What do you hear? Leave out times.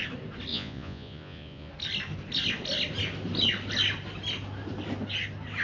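Crows cawing again and again among the calls of other birds.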